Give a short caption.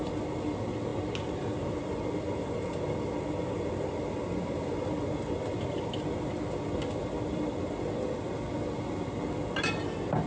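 Steady kitchen background noise with a few sharp clinks of kitchenware.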